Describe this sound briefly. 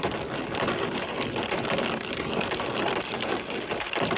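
Plastic balls rolling one after another down plastic gutter channels, a running rattle full of small clicks and knocks.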